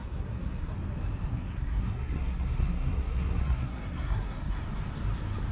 Houses, Dublin, Irlande - Cricket in Trinity college
Cricket match in Trinity college between an irish and indian team.
Evening time after a short rain, temp aroud 20°C 50m away
Recording devices : Sound device Mix pre6 + 2 Primo EM172 AB30cm setup